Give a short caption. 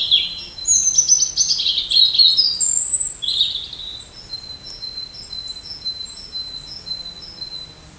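Songbirds calling in bursts: falling whistled phrases and runs of quick, short repeated notes, fairly faint.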